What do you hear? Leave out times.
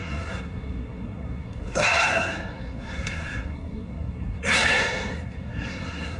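A man breathing hard while doing dumbbell lunges.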